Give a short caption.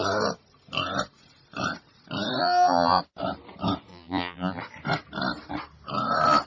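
Wild boar grunting over and over in short, rapid grunts, a recorded lure call for hunters.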